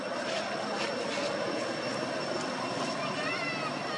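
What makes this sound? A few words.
baby monkey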